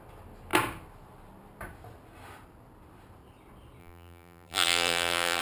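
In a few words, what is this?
circular saw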